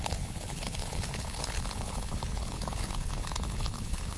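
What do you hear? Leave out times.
Hot water run from the new brass ball-valve spigot on a campfire water heater, heard as scattered small crackles and splashes over a steady low wind rumble on the microphone.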